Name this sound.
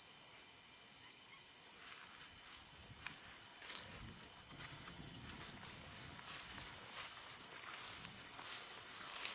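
insects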